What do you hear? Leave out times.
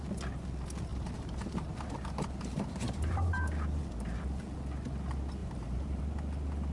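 A 5-ton truck's diesel engine running low and steady as the truck is manoeuvred round.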